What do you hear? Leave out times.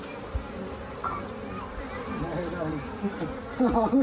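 Honeybees buzzing around the entrance hole of a traditional log hive, a low, wavering hum.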